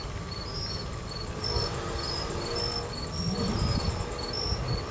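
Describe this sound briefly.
Crickets chirping steadily in a regular series of short high chirps, over a steady low rumble with a couple of dull thumps.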